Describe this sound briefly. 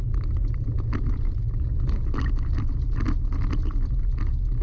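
Chevy Colorado ZR2 pickup driving over a rough gravel track, heard from inside the cab: a steady low rumble of tyres, suspension and engine, with frequent small knocks and rattles.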